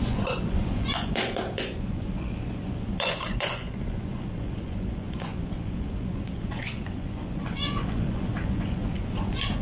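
Light clicks and knocks as eggs and bowls are handled on the counter, with two sharper ones about three seconds in. Through the second half a pet bird calls in short, rippling chirps.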